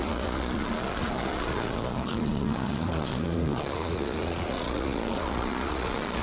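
Frontier OS27 band sawmill running, its Briggs & Stratton XR gasoline engine driving the band blade through an ash cant to saw off boards. The engine note wavers between about a half and three and a half seconds in, then runs steady again.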